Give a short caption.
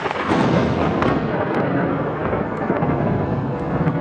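Thunder from a lightning strike.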